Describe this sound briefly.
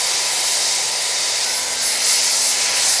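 VH-60 Night Hawk (Marine One) helicopter running on the ground, its twin turboshaft engines and turning main rotor making a steady, loud hissing whine.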